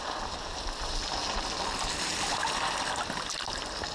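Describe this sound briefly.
Shallow stream water running past a microphone held just above the surface, with mountain bike tyres splashing through the ford as riders cross.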